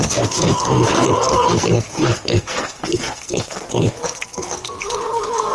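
Kunekune pigs grunting and chomping as they eat from feed bowls: a quick, uneven run of short low grunts and chewing sounds.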